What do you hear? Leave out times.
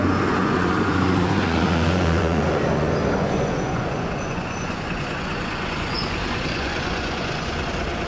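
Diesel single-deck buses pulling away and passing in city traffic: engine note swelling and rising in pitch several times as they accelerate, over continuous traffic noise.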